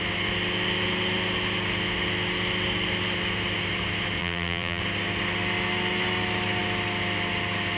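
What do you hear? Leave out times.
Ultralight trike's engine running steadily in flight, with airflow rushing past the open cockpit.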